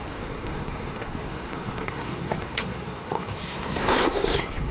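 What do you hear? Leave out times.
Someone eating off a camp plate with a metal spoon: a few light clicks of the spoon and quiet chewing.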